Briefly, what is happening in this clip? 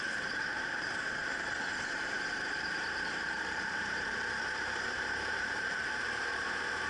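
Racing go-kart lapping an indoor track.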